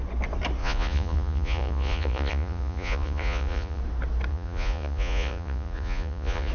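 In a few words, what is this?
pen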